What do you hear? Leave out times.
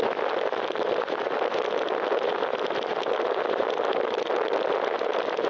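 Bicycle rolling on wet asphalt: a steady hiss of tyres on the rain-wet road mixed with the rush of riding.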